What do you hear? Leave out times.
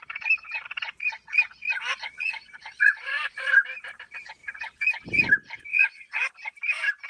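Duck calls: many short quacking calls overlapping in a dense, unbroken chorus.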